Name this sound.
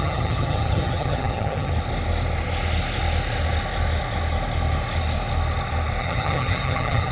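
ship engine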